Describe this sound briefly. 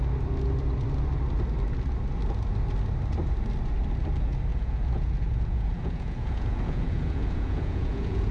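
Engine of a 2009 Subaru WRX, a turbocharged flat-four, heard from inside the cabin under hard driving. Its revs rise and fall between about 3,500 and 4,300 rpm through third and fourth gear, with tyre and spray noise from wet tarmac.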